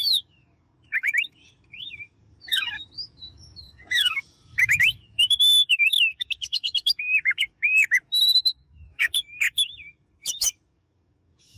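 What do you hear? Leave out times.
Oriental magpie-robin (kacer) singing loudly in quick, varied phrases: fast chattering runs of notes mixed with sliding whistles, broken by short pauses.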